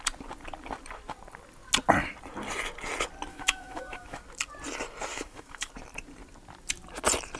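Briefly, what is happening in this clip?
Close-miked eating sounds from a person eating boiled fish head and rice by hand: wet chewing with many quick mouth clicks and smacks, and several louder sucking bursts as he takes bites and sucks at the food and fingers.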